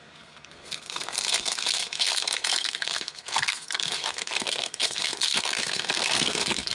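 Foil wrapper of a pack of football trading cards being torn open and crinkled by hand. It starts about a second in as a continuous run of rapid crackles and crinkles.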